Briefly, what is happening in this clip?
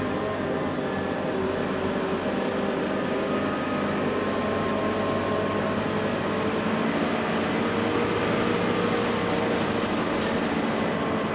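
The Scania K230UB city bus's five-cylinder diesel engine and drivetrain, heard from inside the passenger cabin.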